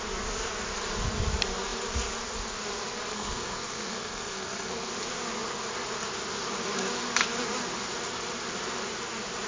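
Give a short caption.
Honeybees buzzing in a steady hum as they fly in and out at the entrance of a straw skep hive.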